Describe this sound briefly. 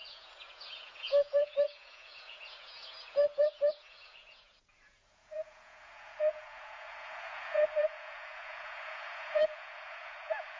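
Background nature soundscape: small birds chirping.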